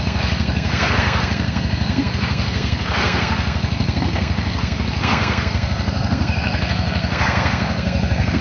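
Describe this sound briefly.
A small engine runs steadily.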